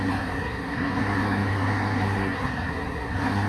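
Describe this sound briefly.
Ditch Witch SK3000 compact track loader's engine running at high, steady revs while it lifts a heavy log in its grapple.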